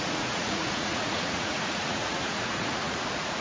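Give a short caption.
Small woodland creek cascading over rocks: a steady, even rush of water.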